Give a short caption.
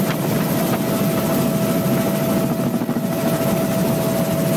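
Helicopter in flight heard from inside the cabin.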